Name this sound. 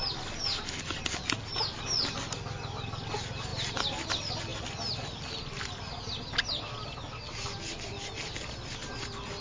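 chicken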